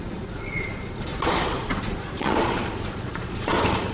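Tennis ball struck by rackets in a rally: three sharp hits, roughly a second apart, from a serve onward.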